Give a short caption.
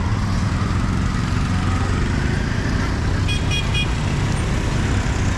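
Street traffic of scooters, motorbikes and tuk-tuks passing, a steady low engine rumble.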